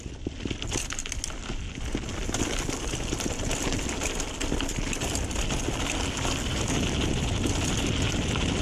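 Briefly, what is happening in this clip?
Mountain bike rolling down a rough, stony dirt track: a steady crunch and rumble of tyres over loose gravel, with many small knocks and rattles from the bike.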